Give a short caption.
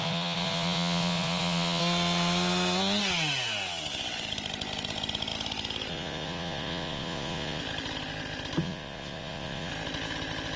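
Two-stroke chainsaw idling.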